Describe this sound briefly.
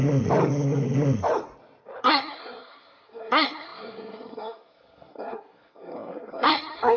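Dogs barking and growling loudly in irregular bursts separated by short pauses, with low drawn-out growls under the barks in the longer stretches.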